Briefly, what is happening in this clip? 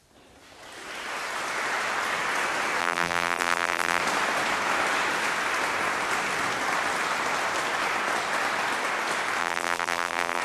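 Audience applauding.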